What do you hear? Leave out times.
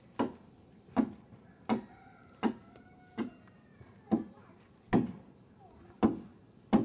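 Adze chopping into the wooden hull of a dugout canoe as it is hollowed out.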